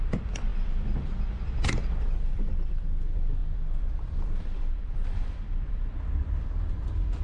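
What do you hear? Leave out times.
Inside a moving double-decker bus's upper deck: a steady low engine and road rumble, with a few sharp knocks and rattles.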